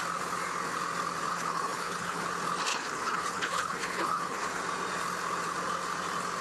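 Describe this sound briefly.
Heavy diesel engine of a lattice-boom crane running steadily during a lift, a constant low drone with a few faint clicks and knocks over it.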